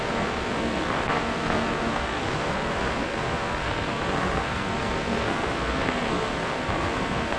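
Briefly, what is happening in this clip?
Steady hiss with scattered clicks and pops, the surface noise of an old film soundtrack with no recorded sound on it.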